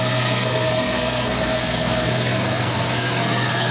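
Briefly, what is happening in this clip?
Loud, dense wall of distorted amplified rock-band noise.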